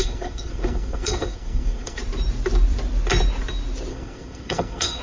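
Soft pizza dough being pulled by hand off a nylon-coated stand-mixer dough hook over a stainless steel bowl: quiet handling noises with scattered small clicks, the clearest about three seconds in and near the end.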